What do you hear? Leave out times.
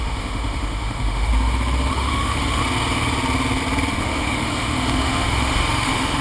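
Kawasaki KLR650's single-cylinder four-stroke engine running steadily while the motorcycle is ridden.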